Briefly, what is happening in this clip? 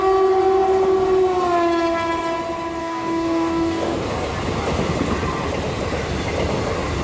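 Indian Railways locomotive horn sounding one long blast as a superfast express runs through a station without stopping.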